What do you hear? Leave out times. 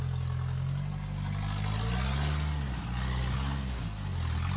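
Modified Toyota Hilux 4x4's engine working under load as it crawls up a steep rock ledge.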